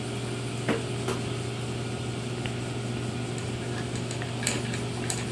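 Toy poodle eating dry kibble from a bowl: a handful of short, sharp crunches and clicks at irregular intervals as it chews and its teeth and kibble knock against the bowl. A steady low hum runs underneath.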